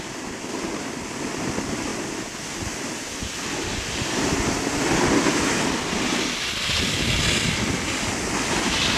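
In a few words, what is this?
wind noise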